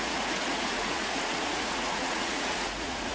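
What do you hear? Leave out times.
Shallow brook running over rocks.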